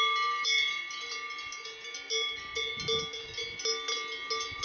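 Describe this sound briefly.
Cowbells worn by a herd of grazing cows, many bells clanging at once in an irregular, overlapping rhythm.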